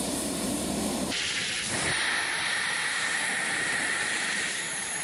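Engines of an An-26 twin-turboprop transport plane running in flight. About a second in, the sound cuts to a steady rush of wind on a skydiver's helmet camera in freefall.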